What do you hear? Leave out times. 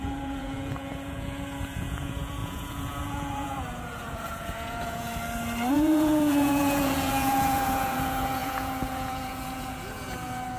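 Radio-controlled model speedboat's motor running at speed on the water, one steady buzzing drone that steps up and down in pitch as the throttle changes.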